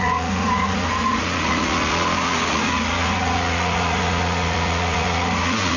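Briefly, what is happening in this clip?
A car doing a burnout with the engine held at high revs and the tyres squealing in a steady high screech.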